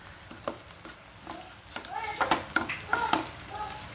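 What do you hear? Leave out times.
Wooden spatula stirring and scraping thick masala paste, with a lump of palm jaggery in it, as it fries in oil in a nonstick kadai.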